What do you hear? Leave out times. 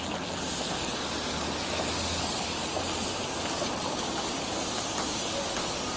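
Steady rush of wind and tyre noise from a bicycle riding on wet city streets.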